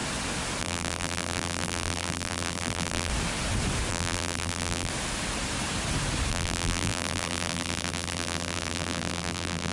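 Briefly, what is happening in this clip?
Flash-flood water rushing, a steady noise.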